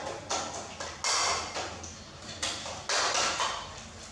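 A spoon beating egg in a ceramic bowl, clinking against the bowl in quick, irregular taps, with two louder ringing clinks.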